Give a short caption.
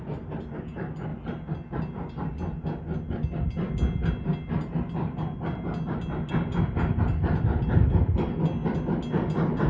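Virginia & Truckee steam locomotive approaching with a rumbling, chuffing run that grows louder.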